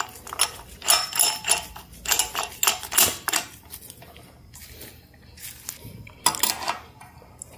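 Light metal clicks and taps from a steel nut and washer being spun onto a bolt by hand, mostly in the first three and a half seconds, with another brief clatter about six and a half seconds in.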